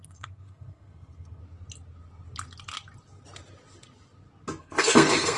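A metal ladle clinks softly a few times against metal pots of fish curry. Near the end a loud, noisy rush comes in and drowns everything else.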